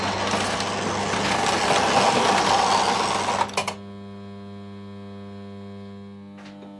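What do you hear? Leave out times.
Steady electrical mains hum from the toy-train set-up.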